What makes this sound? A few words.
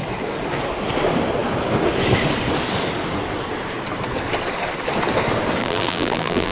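ocean waves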